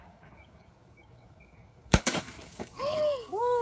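Compound bow shot: about halfway in, a sharp snap as the string is released, with a second quick click right after. Then two drawn-out calls that rise and fall in pitch.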